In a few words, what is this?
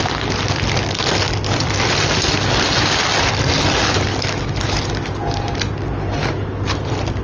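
plastic bag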